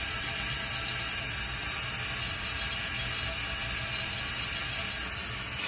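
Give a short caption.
Dental lab handpiece grinding a gypsum stone model: a steady motor whine with a grinding hiss.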